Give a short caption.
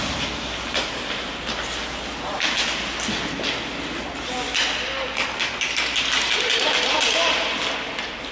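Ice hockey play in an indoor rink: sticks and puck clacking and skates working the ice as sharp, irregular clicks over a steady arena hum, with voices of players and spectators calling out.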